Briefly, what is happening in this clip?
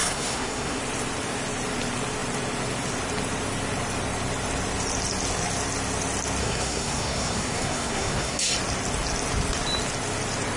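Batter-coated teasel gourd slices sizzling steadily as they fry in hot oil in a pan.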